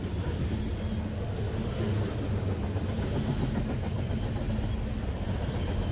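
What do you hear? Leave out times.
Freight train of double-stack container well cars rolling past close by: a steady rumble of steel wheels on rail, with repeated clacks as the wheels cross rail joints.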